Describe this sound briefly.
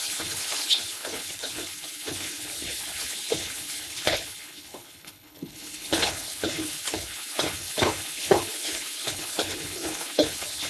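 Pork and octopus sizzling as they stir-fry in a metal wok, with a metal spatula scraping and clacking against the pan.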